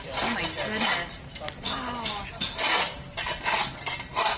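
Metal garden tools scraping and striking soil and stones as a flower bed is dug, a string of irregular sharp clinks.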